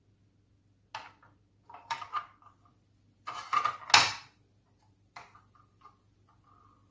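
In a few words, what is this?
plastic toy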